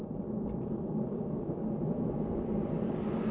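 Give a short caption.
Motorcycle engine running at a steady cruise, heard from a camera on the bike over a low rush of wind and road noise.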